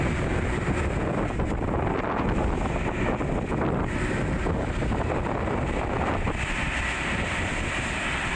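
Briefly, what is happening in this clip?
Twin 85 hp outboard motors running steadily with the boat under way at speed, with wind buffeting the microphone and water rushing in the wake.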